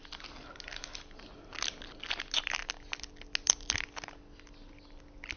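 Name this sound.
vegetable tearing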